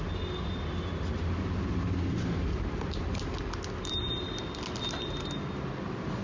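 A steady low background rumble, with a few light clicks and rattles about halfway through as cardboard gift boxes holding metal elephant figurines are handled.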